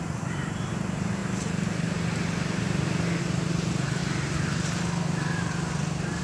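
A steady low engine drone that swells toward the middle and then eases off, with a few faint bird chirps over it.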